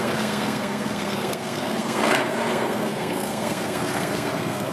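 Lifted Chevrolet mud truck's engine running loud and steady as it crawls through a mud pit on giant mud tires, with a brief rush of noise about two seconds in.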